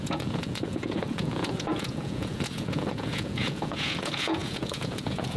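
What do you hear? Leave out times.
Wood campfire crackling and snapping, with knife strokes chopping vegetables on a wooden cutting board.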